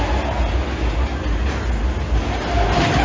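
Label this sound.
roller coaster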